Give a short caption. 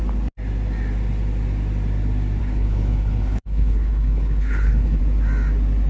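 Steady low mechanical hum.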